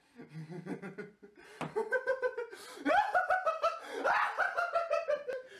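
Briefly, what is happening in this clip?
A man laughing.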